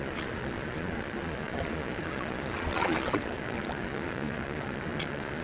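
Steady rush of a shallow river flowing. About halfway through, a brief splash as a wader steps through the water, with two short clicks, one early and one near the end.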